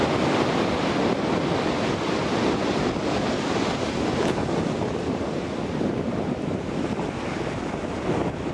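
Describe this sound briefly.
Steady wind rushing and buffeting over the microphone, with no break.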